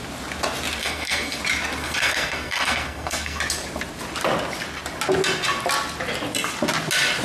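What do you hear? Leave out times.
Tableware being handled: plates, cups, trays and cutlery clinking and knocking at irregular intervals.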